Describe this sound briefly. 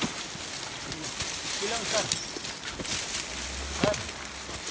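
Several people pushing through dense brush on a steep slope: crackling of branches and leaves and scattered footsteps, with low voices talking in two short stretches.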